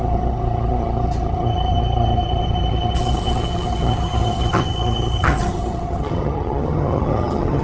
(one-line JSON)
{"title": "Poznan, Sobieskiego Bus Depot - line 93", "date": "2012-08-28 22:16:00", "description": "waiting for the bus to depart + ride 3 stops.", "latitude": "52.46", "longitude": "16.92", "altitude": "92", "timezone": "Europe/Warsaw"}